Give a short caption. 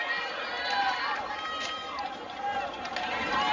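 Ballpark crowd ambience: many voices from the stands and the field calling and chattering at once, none of them close or clear.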